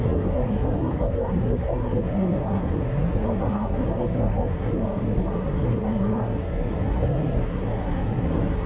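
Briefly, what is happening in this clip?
Steady low rumble of a Boeing 787's cabin on the ground, heard from a window seat.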